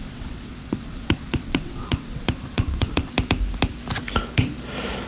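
Stylus tip tapping and clicking on a tablet's glass screen during handwriting: a quick, irregular run of light taps, ending with a sharper tap.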